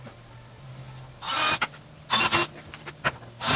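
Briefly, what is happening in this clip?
Cordless drill driving screws into a timber frame in three short bursts of whirring, with a few sharp clicks and knocks of wood between.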